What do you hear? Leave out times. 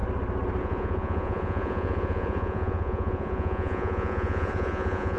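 ATV engine idling steadily with an even pulse.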